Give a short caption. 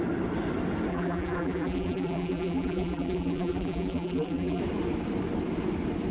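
Vögele Super 2100-2 asphalt paver running steadily at close range while paving, a loud, constant machine rumble.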